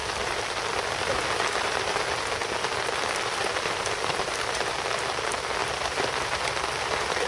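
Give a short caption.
Steady rain falling on the surface of a lake, a dense, even hiss.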